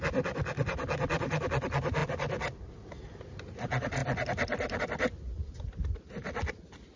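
Leatherman Surge multitool saw, fitted with a fine-toothed Bosch wood jigsaw blade, cutting through a thin stick with rapid back-and-forth strokes. The strokes pause briefly a little before halfway, start again, and end in a few last strokes as the stick is cut through.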